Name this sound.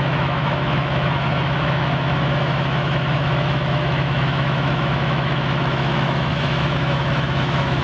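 freight train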